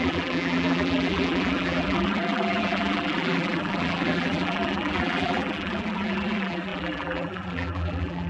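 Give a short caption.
Unimog expedition truck's diesel engine pulling at low speed along a rough bush track, its note stepping up and down with the throttle and growing louder as the truck draws close.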